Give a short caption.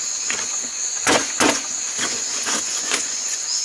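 Large machete-like knife chopping raw meat against a wooden board: irregular sharp chops, some in quick runs.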